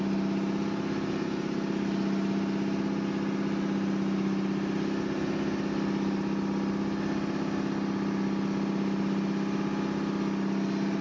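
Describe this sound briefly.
Outrigger boat's inboard engine running steadily under way, a loud, even drone whose pitch does not change.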